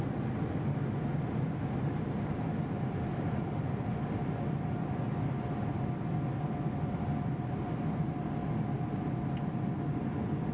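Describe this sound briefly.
Steady cabin noise inside a Boeing 777-300ER airliner in flight: an even, unbroken roar with a faint steady hum over it.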